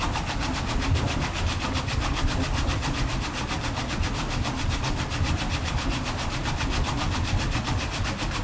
This is the sound of the waterwheel that used to power the mill. I am not sure if the National Woollen Museum was always a working wool factory, but many factories in the UK which would have historically produced wool would have taken some power from the rivers, and so this sound is an industrial sound, inexorably connected with historic textile production.